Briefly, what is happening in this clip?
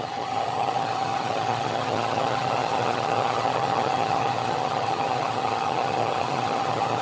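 Handheld hair dryer running steadily, a constant airy rush with a steady whine.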